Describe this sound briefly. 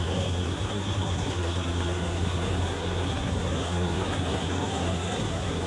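General Electric UM12C diesel-electric locomotive, with twin diesel engines, running under load as it hauls passenger coaches past, a deep steady drone.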